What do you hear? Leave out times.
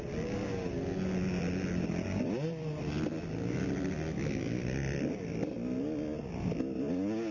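Motocross bike engine revving hard, its pitch climbing and dropping over and over as the rider accelerates, shifts and backs off, heard on board over wind and track rumble.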